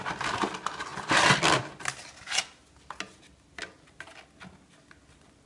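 Dry lasagna sheets being laid and shifted by hand in a ceramic baking dish over shredded cheese: rustling and scraping, loudest about one and a half seconds in, then scattered light clicks and taps as the sheets are pressed flat.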